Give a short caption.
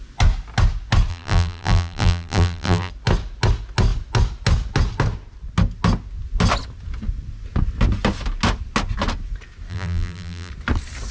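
Claw hammer striking sheet-metal roof flashing.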